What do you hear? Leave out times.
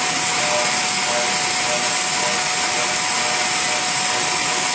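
CNC milling machine cutting a metal workpiece with a high-speed end mill: a steady hiss of the cut with a steady tone running through it.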